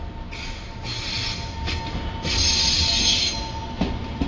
Ln., Chenggong 1st Rd., Keelung City - Walking through the rail underpass
Traffic Sound, Walking through the rail underpass, Traveling by train
4 August, ~08:00